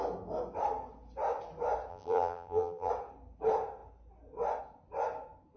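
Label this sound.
dog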